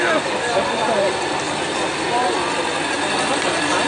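Narrowboat engine running steadily as the boats pass slowly, with people's voices in the first second.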